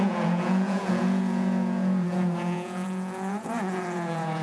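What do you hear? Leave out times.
Rally car engines revving hard and rising and falling through the gears as cars pass on a gravel stage.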